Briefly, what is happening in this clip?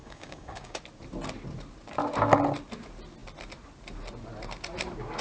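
MoFang GE Thunderclap 3x3 speedcube turned rapidly one-handed, its plastic layers clicking in fast, irregular runs.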